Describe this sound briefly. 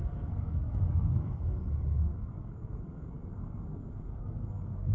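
Road noise inside a car cabin at motorway speed: a steady low rumble of tyres and engine.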